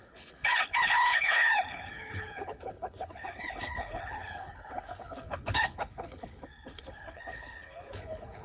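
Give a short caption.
Several gamefowl roosters crowing in turn, with shorter calls between.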